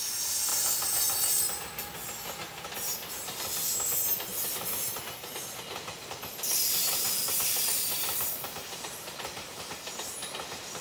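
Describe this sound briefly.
JR Freight container train, an EF210 electric locomotive hauling a long string of container flat wagons, passing close by at speed.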